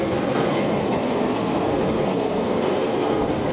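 Narrow-gauge steam train running, heard from an open platform on one of its coaches: a loud, steady rumble of the moving train with no distinct beat.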